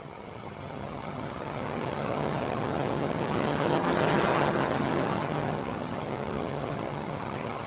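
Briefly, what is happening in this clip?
Ocean surf, waves washing in and drawing back.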